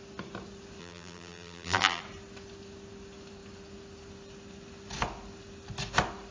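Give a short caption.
Kitchen knife slicing through a head of cabbage onto a cutting board.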